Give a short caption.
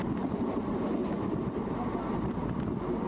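A train running on the rails: a steady, unbroken noise with occasional faint clicks.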